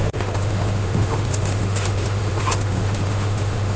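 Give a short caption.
A hand squishing and kneading thick, wet masala marinade into a whole raw chicken in a steel bowl: soft irregular squelches and light taps. Under it runs a steady low hum.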